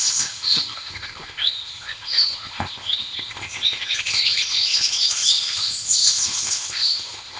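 Small birds chirping: short high chirps repeated every second or so, with a rapid trill at the start and another about six seconds in.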